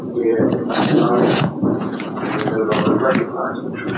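Paper rustling and crinkling as a paper flap door in a paper wall is pushed open by hand, in short bursts around a second in and again near three seconds, with a low voice under it.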